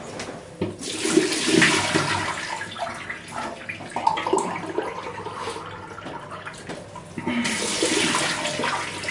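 Bathroom tap running into a sink while water is splashed on the face by hand, rinsing off shaving lather with hot water. It comes in two rushes of about two seconds each: one about half a second in and one near the end, with smaller splashes between.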